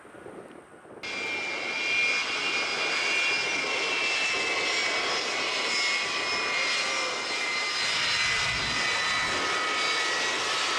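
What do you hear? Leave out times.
Jet airliner's engines, loud and steady.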